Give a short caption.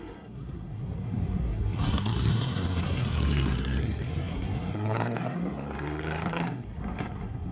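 Car engine revved hard again and again for a burnout, its pitch climbing and falling several times.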